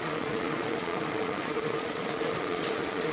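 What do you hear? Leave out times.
Steady stovetop noise: a clay pot of chicken stew boiling hard on a high gas flame, under a constant whirring hum.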